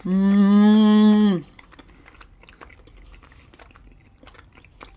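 A person hums one long, level 'mmm' of enjoyment with closed lips while eating soft mochi, lasting about a second and a half, followed by faint chewing and mouth sounds.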